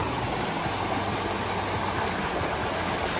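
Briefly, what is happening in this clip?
Shallow creek running over rocks and small riffles: a steady rush of water.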